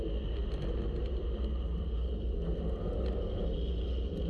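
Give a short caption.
Front-wheel-drive V6 race car's engine running hard, heard from inside the car, its pitch rising and falling through the turns over a low rumble, with scattered sharp ticks.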